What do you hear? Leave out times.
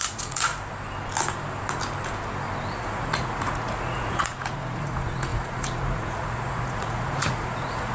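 Close-up eating sounds of a meal of rice and gudeg eaten by hand.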